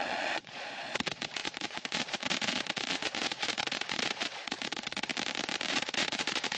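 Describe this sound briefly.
Miracle Fireworks animal-themed ground fountain (Wesley Whale) burning.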